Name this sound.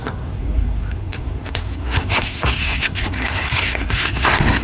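binder pages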